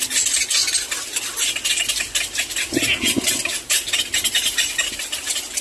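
Little black cormorant chicks at the nest: faint, rapid, scratchy ticking with a couple of short low calls about three seconds in.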